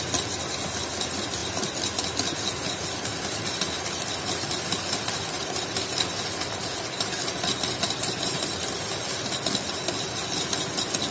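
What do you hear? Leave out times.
Eggs being beaten by hand in a ceramic bowl: the metal utensil clicks quickly and steadily against the bowl.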